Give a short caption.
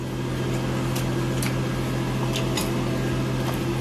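Steady low machine hum, like a fan or appliance running, with a few faint clicks and taps scattered through it as food is handled at the table.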